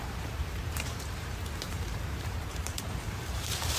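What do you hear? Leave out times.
Scattered light taps, a handful of sharp ticks at irregular intervals, over the steady low rush of a river at night.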